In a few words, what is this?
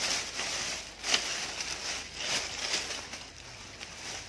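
dry grass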